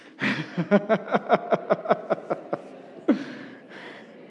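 Laughter: a run of about a dozen quick 'ha' pulses over the first three seconds, then a quieter murmur of a congregation talking to their neighbours.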